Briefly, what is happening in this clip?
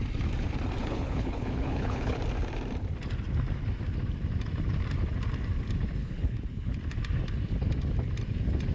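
Mountain bike descending a dirt downhill trail: wind buffeting the camera's microphone over a steady rumble of knobby tyres on dirt, with frequent clatter and knocks from the bike's chain and parts over bumps.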